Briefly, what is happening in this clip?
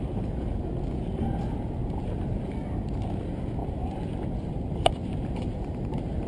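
Low, steady outdoor background noise from a camera carried on foot.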